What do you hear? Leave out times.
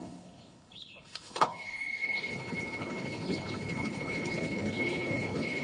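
Wood-Mizer LT35HD sawmill hydraulics running in two stretches.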